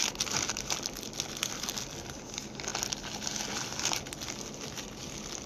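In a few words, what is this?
plastic wrapping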